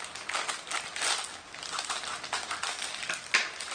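Scissors cutting through a plastic courier mailer, the plastic crinkling and crackling in quick irregular snaps as the bag is pulled open, with one sharp, louder crack about three and a half seconds in.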